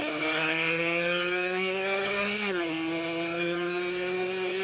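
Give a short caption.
Kawasaki KR150 two-stroke single-cylinder motorcycle engine at racing speed, heard from onboard.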